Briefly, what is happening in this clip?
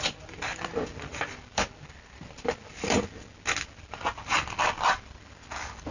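Tarot cards shuffled by hand.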